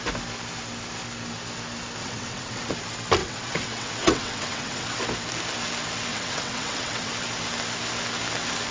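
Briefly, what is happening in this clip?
Lit handheld sparkler burning with a steady hissing fizz and scattered crackling pops.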